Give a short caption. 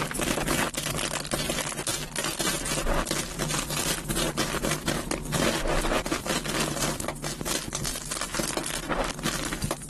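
Hands crushing and crumbling dyed gym chalk blocks, played back at double speed: a dense, continuous crunching and crackling.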